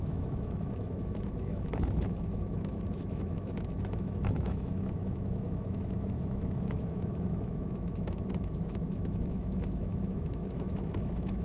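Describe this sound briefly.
Propeller engine of a Sting light aircraft heard from inside the cockpit, running with a steady low drone.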